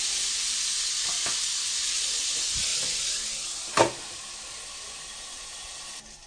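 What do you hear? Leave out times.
Onion slices sizzling on a hot electric contact grill.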